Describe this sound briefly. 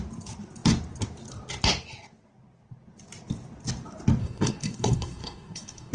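Kitchen knife slicing a peeled raw kappa (cassava) root into thick rounds. Each cut ends in a sharp knock of the blade on the board, and the knocks come at uneven intervals.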